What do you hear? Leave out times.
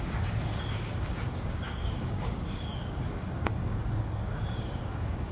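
Outdoor backyard sound while dogs play on grass: a steady low rumble with short, high, falling chirps scattered through and a few soft clicks.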